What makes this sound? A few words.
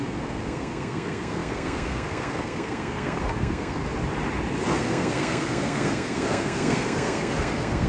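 ocean surf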